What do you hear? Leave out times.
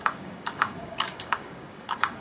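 Computer keyboard and mouse clicks while operating software.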